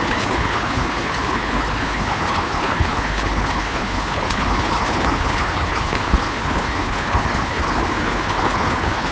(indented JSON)
{
  "title": "Warwick St, Newcastle upon Tyne, UK - City Stadium, Heaton/Shieldfield",
  "date": "2019-10-13 15:00:00",
  "description": "Walking Festival of Sound\n13 October 2019\nRaindrops in trees on City Stadium",
  "latitude": "54.98",
  "longitude": "-1.60",
  "altitude": "37",
  "timezone": "Europe/London"
}